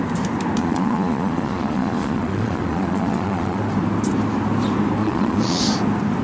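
Steady street traffic noise with a low engine hum, and a short hiss about six seconds in.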